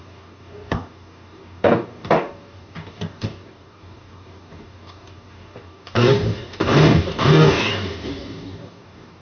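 Countertop blender run in a short burst of about two seconds, grinding the pumpkin-seed paste with the green purée. Before it come a few clunks of kitchenware being handled and set down.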